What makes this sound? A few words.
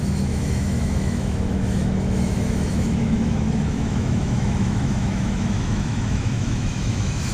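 road traffic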